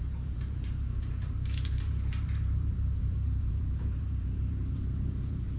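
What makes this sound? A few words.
insects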